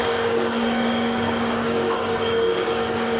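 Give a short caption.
Steady rushing and humming of workshop machinery and ventilation, with two pitched hums that fade in and out.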